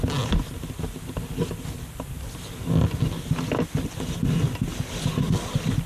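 Footsteps scuffing and clicking irregularly, with wind rumbling on the microphone.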